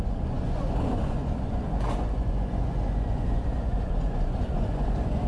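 Steady low engine rumble, with a single short clank about one and a half seconds in.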